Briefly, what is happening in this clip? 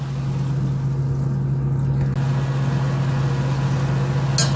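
A steady hum from an electric cooktop heating a stainless-steel pot of bean sprouts.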